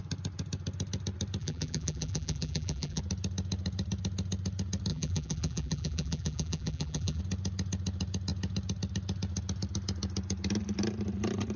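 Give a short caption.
Yamaha Y15ZR's 150 cc single-cylinder four-stroke engine running on a chassis dynamometer.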